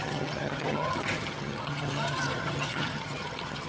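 Basketball bouncing on an asphalt court: four separate bounces, the loudest about a second in.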